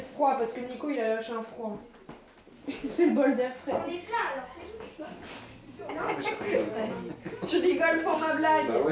During christmas time in Chadia's home, children are loudly playing.
Lucé, France